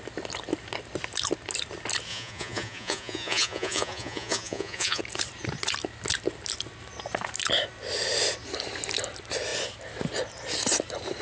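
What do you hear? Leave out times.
Close-up mouth sounds of a person eating fish head curry with rice by hand: wet chewing and lip smacking.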